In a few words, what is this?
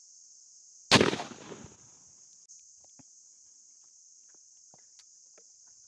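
shotgun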